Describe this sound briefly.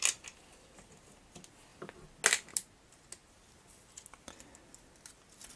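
Light clicks and knocks from a small screwdriver and the opened plastic case and circuit board of a toy sword being handled.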